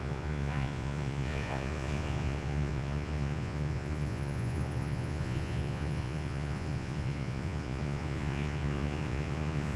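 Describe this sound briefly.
Busy city street ambience: a steady low rumble of traffic with scattered voices of passers-by.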